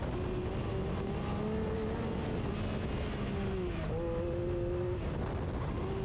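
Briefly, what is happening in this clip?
Yamaha side-by-side buggy's engine, heard from inside the cabin, idling steadily.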